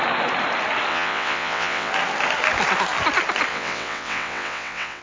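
Crowd applause, with sharper individual claps standing out from about two seconds in; it stops suddenly at the end.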